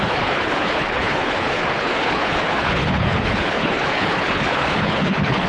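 Wind rushing over the microphone of a camera hanging on a line in open air: a steady hiss, with low buffets about two and a half and five seconds in.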